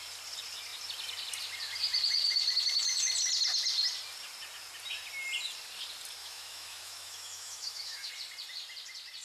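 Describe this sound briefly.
Several birds chirping and singing, with quick trills and short falling whistles, over a faint steady low hum.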